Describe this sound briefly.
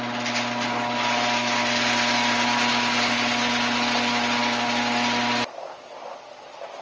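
Electric garage door opener running as the door rises.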